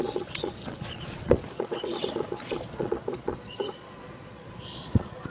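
A hand splashing in a plastic tub of water, then fingers kneading flour-and-water fishing bait in a steel bowl, with wet rubbing and light knocks against the metal.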